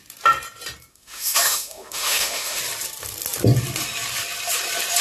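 Whole spices (coriander seeds, cumin, dried red chillies) rattling and scraping in a steel pan as it is handled and stirred to dry-roast, with a sharp metal clink about half a second in. A little past halfway comes a heavy thud, the loudest sound, as the pan is set down on an electric coil hotplate.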